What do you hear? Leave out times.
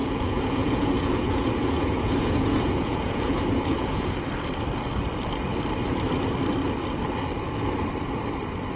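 Steady wind rush and rumble on the microphone, with road noise, from a bicycle being ridden.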